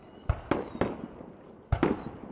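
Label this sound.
fireworks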